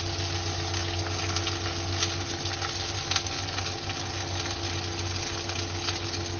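Shredded cabbage and capsicum sizzling and crackling in hot oil in an iron kadhai, with a steady low hum underneath.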